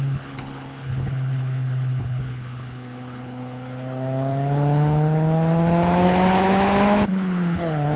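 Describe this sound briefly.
Mitsubishi Colt CZT's 1.5-litre turbocharged four-cylinder heard through its exhaust: cruising steadily.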